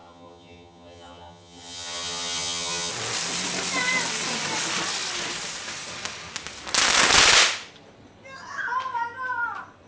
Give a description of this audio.
Kids playing firecrackers, Traditional New Year, Zoom H6 M/S